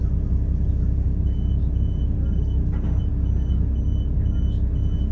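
Class 172 Turbostar diesel multiple unit heard from inside the passenger saloon: a steady low rumble of its underfloor diesel engine and running gear as it moves slowly. From about one and a half seconds in, a faint, rapidly repeated high beep sounds over it.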